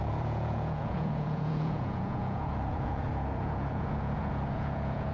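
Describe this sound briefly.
Royal Enfield Himalayan's 411 cc single-cylinder engine running at a slow cruise, heard from the riding motorcycle over steady wind and road noise.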